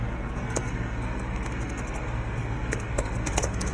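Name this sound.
clicks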